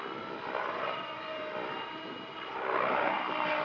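Radio-controlled 3D helicopter flying overhead at a distance: a steady motor-and-rotor whine whose pitch bends up and down as it manoeuvres, growing louder about three seconds in.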